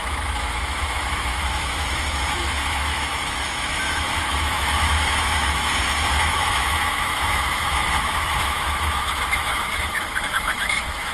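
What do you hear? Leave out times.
Go-kart engine running at racing speed, heard from on board, with wind on the microphone adding a heavy low rumble.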